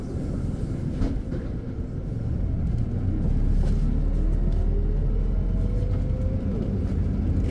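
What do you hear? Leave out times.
Cabin sound of a Volgabus-4298.G4 city bus with a Weichai WP5NG200E51 natural-gas engine pulling away from a stop.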